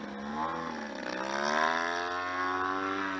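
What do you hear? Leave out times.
DLE 111 twin-cylinder two-stroke gasoline engine on a 107-inch Pilot Edge RC aerobatic plane in flight, its pitch rising and falling constantly as the throttle is worked through 3D manoeuvres.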